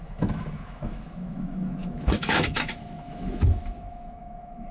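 Camper van cupboard doors being opened and handled: a series of short clicks and knocks from the latches and doors, a cluster of them about two and a half seconds in and one louder knock about three and a half seconds in.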